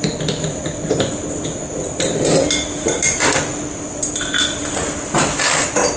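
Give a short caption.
Scattered light metallic clinks and knocks as parts of a homemade five-cylinder radial engine are handled during disassembly.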